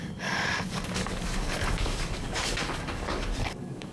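A quick breath, then a run of hurried footsteps and shuffling that stops abruptly near the end.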